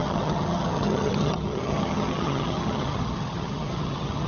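Road traffic with a motor vehicle engine running close by. About one and a half seconds in, the engine hum drops away suddenly with a click, leaving steady traffic noise.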